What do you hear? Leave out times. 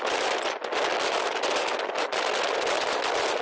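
Strong wind buffeting the microphone.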